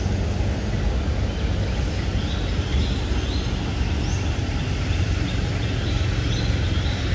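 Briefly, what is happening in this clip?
Outdoor ambience: a steady low rumble with many short, high bird chirps scattered through it.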